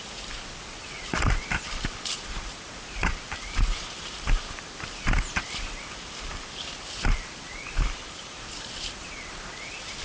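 Irregular crunches and snaps of dry leaves and twigs, as of footsteps pushing through dry winter scrub, about one every second or two; the loudest comes about a second in. Faint high chirps, dipping and rising, repeat between them.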